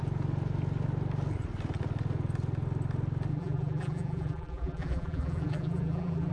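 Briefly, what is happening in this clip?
Yamaha motor scooter engine running at low speed, with scattered knocks and rattles as the bike rides over a rough dirt path.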